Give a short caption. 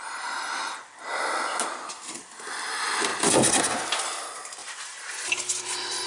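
A hardboard panel being pushed and slid by a gloved hand, rubbing and scraping against its frame.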